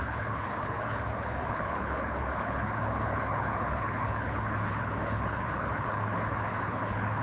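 Steady outdoor background noise: a low hum under an even hiss.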